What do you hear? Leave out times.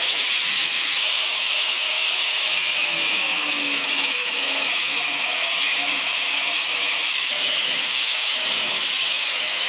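DeWalt angle grinder with a shaping disc grinding into walnut: a steady motor whine over a harsh abrasive rasp, its pitch dipping and recovering now and then as the disc bears into the wood.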